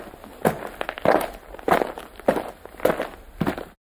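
A hiker's footsteps, walking at a steady pace of about three steps every two seconds.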